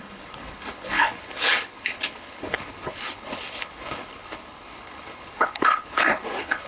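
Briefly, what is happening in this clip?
Wooden pieces being handled on a workbench: sharp knocks and rubbing of wood against wood.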